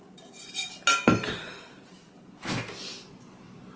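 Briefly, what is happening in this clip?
Kitchen handling noises.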